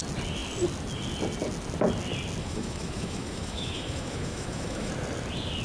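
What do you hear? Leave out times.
Steady outdoor woodland background with faint, scattered high chirps of insects and birds.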